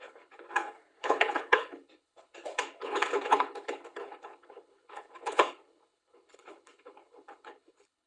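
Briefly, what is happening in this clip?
Steel turnbuckle, hook and wire-rope clip being handled and hooked up on a plywood base.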